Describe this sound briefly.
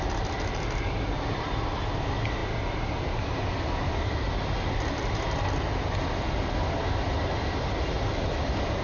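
Hamburg U-Bahn DT 2 electric train pulling into an underground station and slowing along the platform, a steady rumble of wheels and running gear that grows a little louder as it comes closer. Three short spells of fine clicking and rattling come through the rumble.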